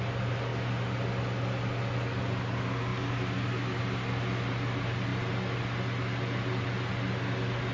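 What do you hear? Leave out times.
Steady mechanical hum with an even hiss over it, unchanging throughout, like a fan or motor running in the room.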